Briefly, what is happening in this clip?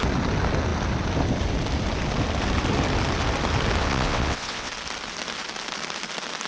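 Heavy rain drumming on the nylon tent fly, heard from inside the tent, with a strong low rumble.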